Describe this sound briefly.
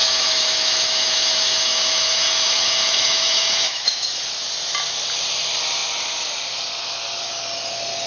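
A 4-inch angle grinder under a dust-extraction shroud cutting through tile, with a Bosch GAS 35 M AFC extraction vacuum running on the shroud's hose.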